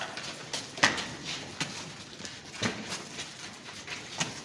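Military boots striking hard ground, about six separate knocks at uneven intervals, over a steady background hiss.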